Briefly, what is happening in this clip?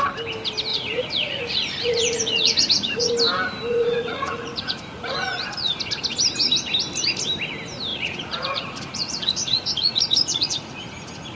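Wild birds chirping and twittering in quick bursts throughout.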